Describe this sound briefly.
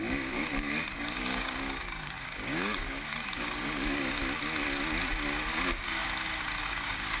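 2010 Honda CRF250R's four-stroke single-cylinder engine under riding load, revving up and backing off again and again, its pitch climbing and falling with each pull.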